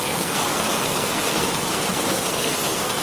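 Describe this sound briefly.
Heavy rain falling steadily: a dense, even hiss of rainfall with many small drop ticks through it.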